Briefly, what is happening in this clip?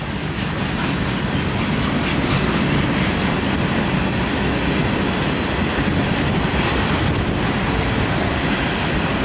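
Freight cars of a CSX manifest train, mostly tank cars, rolling past on steel rails: a steady, loud rumble of wheels with occasional sharp clicks from the rail joints.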